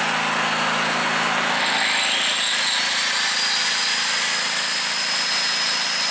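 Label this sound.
generator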